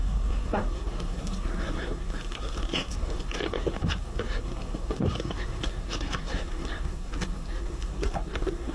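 Hands working wires and wire nuts at a garbage disposal's electrical connection: scattered small clicks and rustles, with a few sharper knocks, the loudest about seven and a half seconds in.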